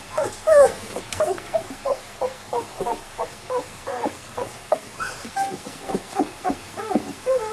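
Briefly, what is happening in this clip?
Young puppy whimpering.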